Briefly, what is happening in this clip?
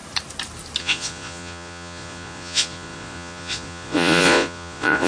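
Butter sizzling in a saucepan as it cooks and browns.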